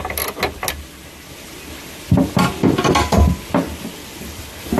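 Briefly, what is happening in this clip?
Hand ratchet wrench clicking in quick runs as it turns bolts.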